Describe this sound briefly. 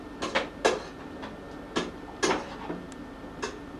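Newborn Dogo Argentino puppies suckling: a string of short, wet smacking clicks at irregular spacing, over a faint steady hum.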